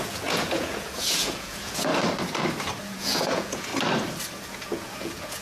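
Irregular plastic knocks, clicks and scrapes as a BMW E90 headlight assembly is worked and pulled loose from the car's front end, with a few sharper knocks around the middle.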